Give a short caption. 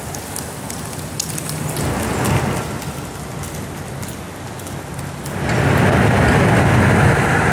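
Outdoor city street background with traffic noise.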